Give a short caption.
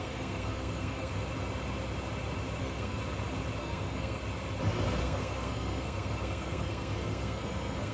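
Ninja countertop blender chopping and blending chunks of fruit.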